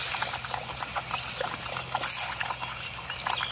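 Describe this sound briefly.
A pig eating feed close by: a faint, irregular run of small chewing and crunching clicks, with two short breathy puffs.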